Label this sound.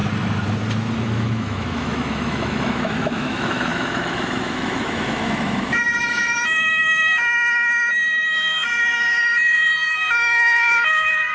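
ambulance siren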